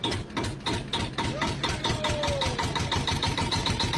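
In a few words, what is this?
cat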